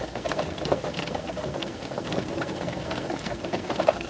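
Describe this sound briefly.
Gentle rain pattering on the roof and windows of a parked car, heard from inside the cabin: a steady, dense patter of many small drop hits.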